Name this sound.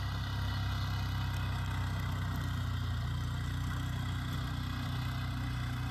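ATV engine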